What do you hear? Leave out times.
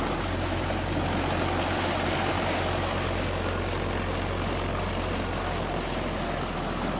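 Belarus 510 tractor's diesel engine running steadily under load as it drives a 13-inch delivery pump through its shaft, with a constant low hum, over the rush of water gushing out of the pump's outlet pipe.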